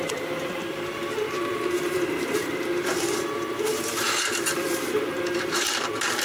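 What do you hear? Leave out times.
Rostock delta 3D printer running a fast print: its stepper motors whine in shifting tones as the print head darts about.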